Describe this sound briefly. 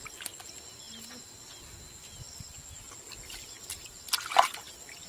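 Hands groping through wet mud and shallow muddy water.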